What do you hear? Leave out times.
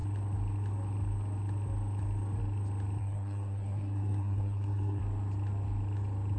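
Jammed desert-cooler fan motor humming steadily under mains power without turning its shaft; a stalled motor with tight, seized bushings, which the repairer suspects are worn.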